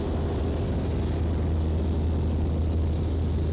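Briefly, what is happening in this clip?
Single-engine light aircraft's piston engine and propeller droning steadily, heard inside the cabin with airflow noise over the airframe.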